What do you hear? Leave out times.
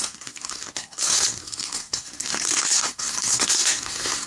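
Plastic courier mailer bag crinkling and rustling in irregular bursts as hands turn it over and pull at it, trying to get the taped-up package open.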